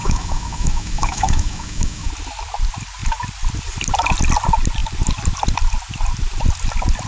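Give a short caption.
Water heard underwater through a camera's waterproof housing: a steady low rumble of moving water with gurgling and many small scattered crackles and clicks.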